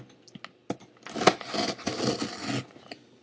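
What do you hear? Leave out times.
A paring knife slitting and scraping through packing tape on a shipping box: a series of irregular rasping strokes with a few sharp clicks.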